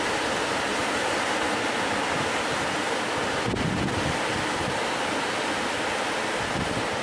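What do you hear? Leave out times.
Steady rush of sea surf breaking on the beach, with wind buffeting the microphone in short low rumbles.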